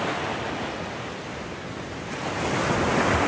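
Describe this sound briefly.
Sea water washing and splashing against the side of a small boat, with wind on the microphone. The rush of water swells and eases in several surges.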